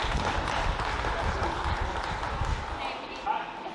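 Shouting and cheering voices in a gym over heavy thuds as a strongman log is dropped and settles onto the pads after a clean and press.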